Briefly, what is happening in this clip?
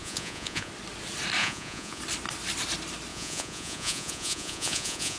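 Small metal clicks and scrapes of a flat-blade screwdriver turning a tiny screw out of a Tillotson carburetor.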